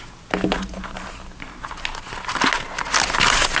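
Paper banknotes and a clear plastic binder pocket rustling and crinkling as a stack of cash is pulled out by hand, with scattered crackles that grow busier and louder near the end.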